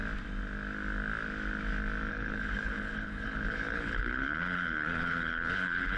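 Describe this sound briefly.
KTM 250 SX-F four-stroke single-cylinder motocross bike engine under way, heard from the rider's helmet.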